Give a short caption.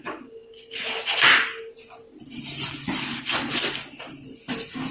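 Kitchen knife slicing through a raw onion onto a plastic cutting board.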